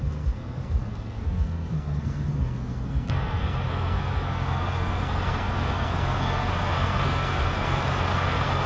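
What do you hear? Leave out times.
Big-rig diesel engine idling with a steady low rumble.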